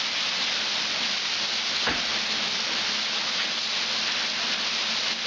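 Heavy rain falling steadily on standing floodwater and pavement, an even hiss. There is a single sharp knock about one and a half seconds in and a brief pitched tone near the end.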